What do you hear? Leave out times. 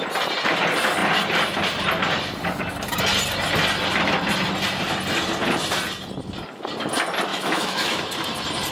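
CAT 320C hydraulic excavator working: its diesel engine runs steadily under a continual clatter of metal knocks and rattles from the tracks, bucket and stones.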